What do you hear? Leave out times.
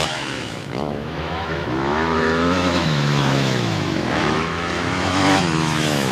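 Motocross dirt bike engine revving hard on the track, its pitch climbing and dropping again and again as the rider throttles and shifts through jumps and turns.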